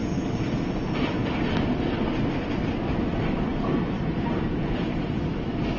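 Düsseldorf Airport SkyTrain, a suspended monorail, running along its elevated track at steady speed, heard from inside the car as a steady low rumble.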